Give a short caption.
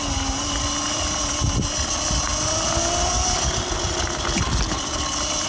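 Electric scooter riding over block paving.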